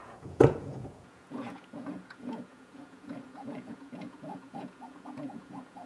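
The Z-axis lead screws and carriage of a Prusa i3 MK2 3D printer with the Bear frame upgrade, turned by hand to lower the X axis. A single knock comes about half a second in, followed by a run of small scratchy ticks and squeaks, about three or four a second. The axis is uneven, so the right side takes slightly more effort to turn.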